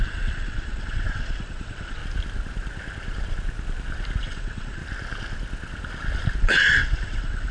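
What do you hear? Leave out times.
Steady noise of flowing floodwater and wind.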